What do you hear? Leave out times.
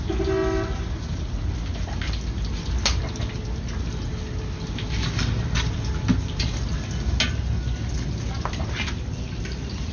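Spice paste frying in oil in a large aluminium pot over a wood fire, with scattered pops and crackles over a steady low rumble.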